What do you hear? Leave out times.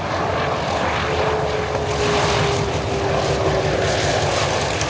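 Douglas AD-4N Skyraider's 18-cylinder twin-row radial engine running throttled back as the plane lands and rolls out.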